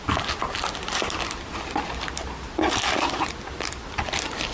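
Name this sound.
plastic bag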